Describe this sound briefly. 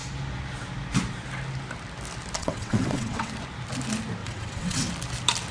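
Handling noise from unpacking a hair clipper: a scatter of sharp clicks and knocks of hard plastic parts and a moulded pulp packing tray.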